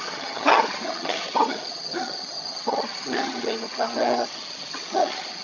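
A steady high insect drone runs underneath. Over it come a series of short vocal calls with a clear pitch, a few scattered through the first half and a quick cluster of them a little past the middle.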